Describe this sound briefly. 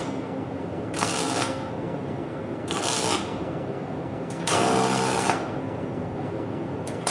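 Pulse-on-pulse MIG (GMAW) arc welding on thin aluminum, about a sixteenth of an inch thick.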